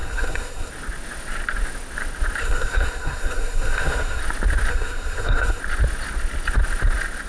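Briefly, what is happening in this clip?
Mountain bike rattling and clattering as it is ridden down a rocky dirt trail, with frequent irregular knocks and thumps as the wheels and frame hit stones.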